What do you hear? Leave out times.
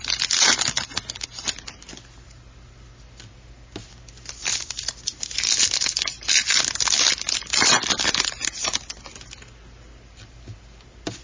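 Foil wrappers of trading-card packs being torn open and crinkled. The crackling comes in four bouts, with quieter handling of the cards in between.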